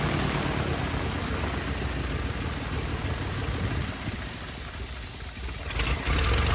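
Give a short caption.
Uncowled Continental IO-520-BB fuel-injected flat-six aircraft engine running on the ground, turning its propeller, on its first run after installation.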